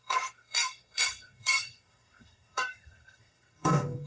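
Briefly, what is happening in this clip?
A utensil scraping and knocking against a metal frying pan. It starts as scattered clinks.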